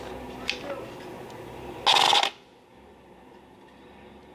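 Airsoft rifle firing a short rapid burst of about half a second, about two seconds in, a fast clatter of shots. A single sharp click comes just before, under a second in.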